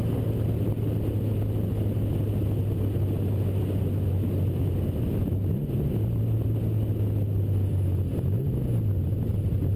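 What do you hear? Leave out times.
Porsche 911 flat-six engine running with heavy wind and road noise on the car.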